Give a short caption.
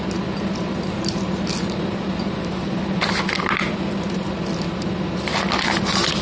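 Broken slate pencil sticks clinking and clattering as they are dropped and shuffled into a stone mortar, in short scattered clusters of sharp clicks over a steady low hum.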